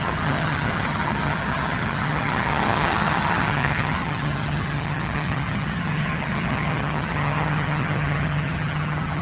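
Road traffic on a bridge roadway, with a vehicle passing: its tyre and engine noise swells about three and a half seconds in over steady traffic noise.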